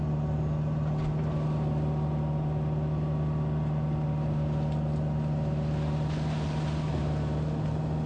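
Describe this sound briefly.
Kubota mini excavator's diesel engine running at a steady speed, heard loud and close from the machine.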